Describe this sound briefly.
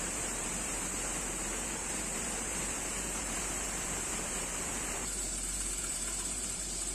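Tractor-driven multi-crop thresher running steadily at full speed, a loud, even machine noise with a constant low hum and a high whine, along with the hiss of grain pouring from its outlet chute.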